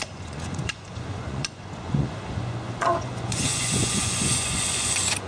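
Cordless drill-driver running for about two seconds from about three seconds in, driving a screw into a wooden frame. Before it come three sharp knocks.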